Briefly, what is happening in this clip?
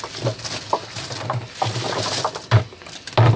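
Chopped vegetable scraps pushed by hand from a bowl into a plastic drum, an irregular run of soft thuds and rustles as the pieces drop onto the pile.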